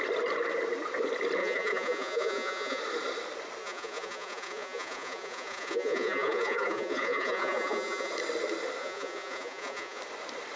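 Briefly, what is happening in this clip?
Scuba diver's regulator breathing underwater.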